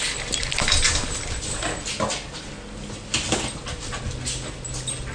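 Dogs making quiet sounds, with scattered light clicks and knocks.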